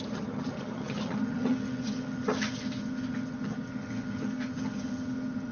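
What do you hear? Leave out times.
Microwave oven running with a jack-o'-lantern inside: a steady electrical hum from the oven.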